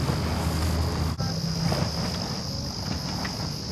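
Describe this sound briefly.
Summer insects trilling in one steady, high-pitched note.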